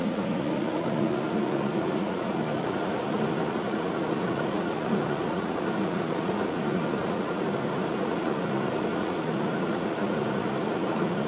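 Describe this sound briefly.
Logan metal lathe starting up and running steadily, taking a turning cut on the outside diameter of a part. A low hum from the drive.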